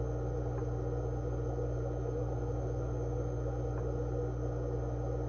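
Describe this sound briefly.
Steady low hum of running aquarium equipment.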